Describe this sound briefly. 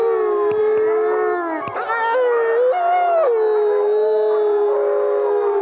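A pack of gray wolves howling in chorus.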